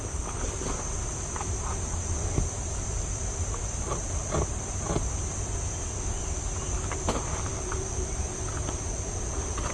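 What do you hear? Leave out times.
Steady high-pitched insect chorus.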